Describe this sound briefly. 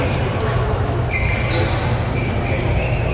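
A badminton match in a large sports hall.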